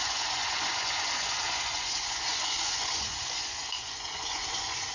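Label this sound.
sizzling pan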